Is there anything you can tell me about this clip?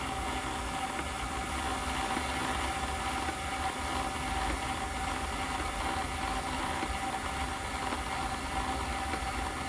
Recording of me pressing the play button on a Casio AS-51R Cassette Player to record the whirring of the motors inside as it plays a cassette, then stopping it with the stop button.
Recorded With a Samsung Galaxy S21, edited with Audacity 2.4.2.